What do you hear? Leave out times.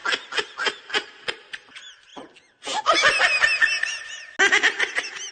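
A group of people laughing hard in a small room, in about seven bursts that each start abruptly and trail off.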